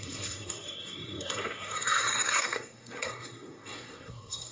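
A short scrape about one and a half seconds in ends in a sharp knock, followed a little later by a second, lighter knock.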